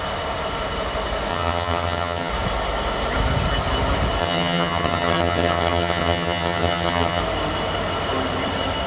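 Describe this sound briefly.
Freightliner Class 66 diesel locomotive passing with a freight train, its two-stroke engine rumbling.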